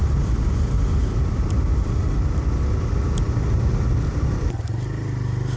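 Single-cylinder engine of a TVS Raider 125 motorcycle running as it is ridden, mixed with rough wind rumble on the bike-mounted microphone. Near the end it settles into a steadier, lower note as the bike slows.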